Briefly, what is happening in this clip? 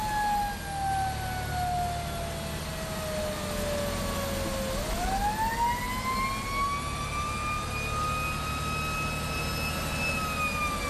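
Fire engine's siren on a slow wail.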